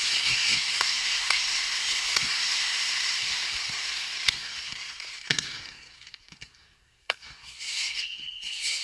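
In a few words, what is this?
fireworks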